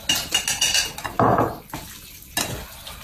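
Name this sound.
chopsticks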